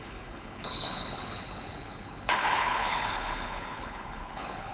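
Badminton rackets striking a shuttlecock in a rally, about four sharp hits with a ringing ping and echo, the loudest about halfway through.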